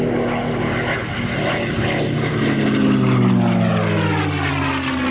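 Propeller-driven light airplane engine running loudly, its pitch sliding steadily lower through the second half.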